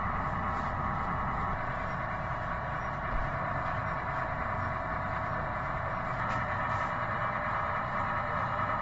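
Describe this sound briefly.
Steady hum of workshop machinery with faint light ticks.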